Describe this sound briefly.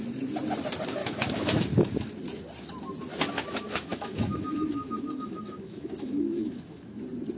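Pomeranian pouter pigeons cooing, several deep, overlapping coos that rise and fall.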